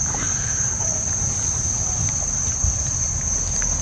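Steady high-pitched insect trill, with faint scattered clicks of puppies eating from a plastic tub.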